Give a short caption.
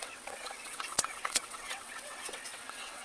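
Boiled peanut shells being cracked open by hand and the peanuts chewed: scattered sharp clicks and crackles at an uneven pace, fairly quiet.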